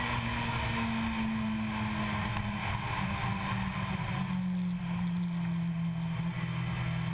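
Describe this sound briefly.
A Kawasaki sportbike's engine pulling a steady high note at about 250 km/h under heavy wind rush.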